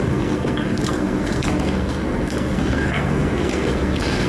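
A person biting and chewing food, with scattered light clicks of chopsticks and tableware over a steady low room hum.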